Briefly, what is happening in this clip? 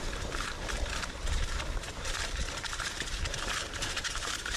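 Bicycle ridden over a rough, muddy trail: continuous crunching and crackling of tyres on the ground with the bike rattling, and wind rumbling on the microphone.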